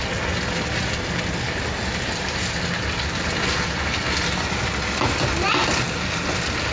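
Chicken wings and potato pieces sizzling steadily in hot oil in a frying pan, with a couple of sharp knocks a little past four and a half seconds in.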